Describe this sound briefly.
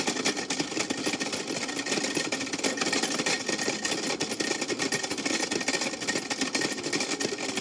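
Toy Tide washing machine running in its cardboard packaging, its drum spinning with a loud, steady rapid rattle and a thin, steady high whine.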